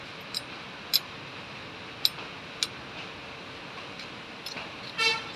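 Small spoon clicking against a miniature metal pan as greens are stirred: a handful of sharp taps, irregularly spaced, over a steady low hiss. Near the end, a brief high-pitched call.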